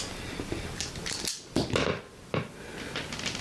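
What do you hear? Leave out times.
Small clicks and snaps of hands working a terminal onto a thin automotive wire.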